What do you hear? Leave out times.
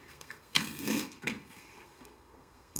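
Hands taking apart a small radio's plastic housing and circuit board: irregular plastic clicks, knocks and clatter.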